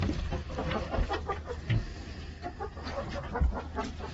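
Chickens clucking softly, many short scattered calls, with a couple of soft thumps about two and three and a half seconds in.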